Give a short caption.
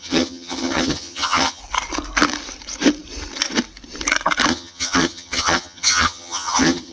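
Dry, flaky freezer frost being bitten and chewed.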